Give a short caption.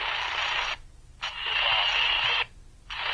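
Tivdio V-111 portable radio's speaker giving medium-wave static between stations as it is tuned up the band.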